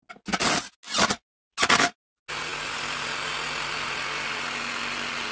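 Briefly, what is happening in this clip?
Three short scraping strokes.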